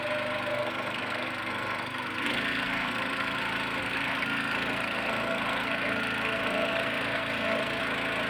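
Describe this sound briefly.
Small gasoline engine-driven water pump running steadily, pumping water up from a shallow well, with water splashing out around the pump body.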